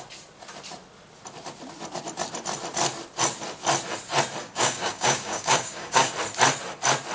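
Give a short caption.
Hand saw cutting a tenon in a small clamped block of wood.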